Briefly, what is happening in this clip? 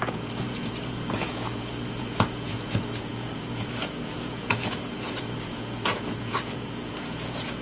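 Plastic takeout food containers being handled and opened.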